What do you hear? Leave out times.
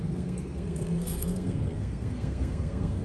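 Street ambience dominated by a steady low rumble of road traffic.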